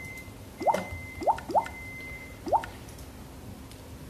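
A smartphone's keypad tap sounds from its small speaker as number keys are pressed on the dialer: five short blips, each a quick upward glide, about a second apart and then two close together.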